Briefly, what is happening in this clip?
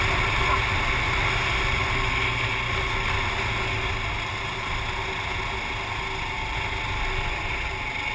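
Kawasaki KLR dual-sport motorcycle's single-cylinder engine running steadily at cruising speed, mixed with wind noise, as picked up by a helmet-mounted camera.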